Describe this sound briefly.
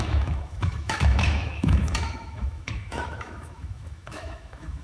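Badminton rallies.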